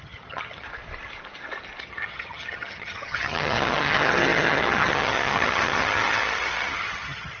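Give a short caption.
Sea waves breaking on a sandy beach, with wind gusting on the microphone.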